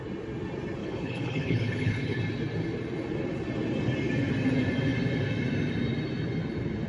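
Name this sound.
train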